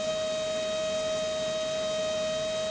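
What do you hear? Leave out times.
A steady electrical whine at a single pitch with fainter overtones, heard through the airplane's intercom audio feed, unchanging throughout.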